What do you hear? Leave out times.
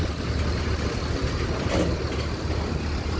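A Mercedes-Benz coach's diesel engine running as the bus drives slowly up a steel ferry loading ramp.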